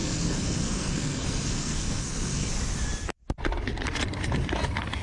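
Wind buffeting the camera microphone in a steady low rumble, then a brief dropout a little past halfway. After it come scattered clicks and knocks as the camera is handled by the bike's handlebars.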